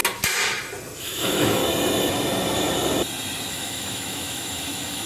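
A wok of water with pork belly pieces at a rolling boil over a gas burner, blanching the meat: a steady bubbling hiss. A single sharp click comes a little under half a second in.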